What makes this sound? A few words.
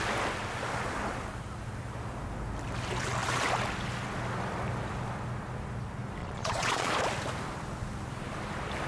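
sea waves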